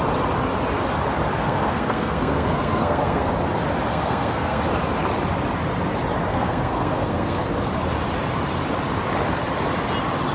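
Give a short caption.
Steady outdoor city-square background noise: an even hum of distant traffic with no single event standing out.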